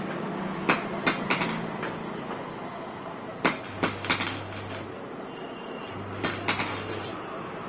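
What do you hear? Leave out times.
Sharp metal knocks and clanks from steel fabrication work, coming irregularly in small clusters. A low hum starts and stops several times alongside them.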